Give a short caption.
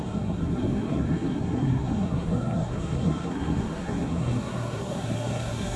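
Small outboard motor running at a steady speed, pushing an inflatable boat along a narrow channel.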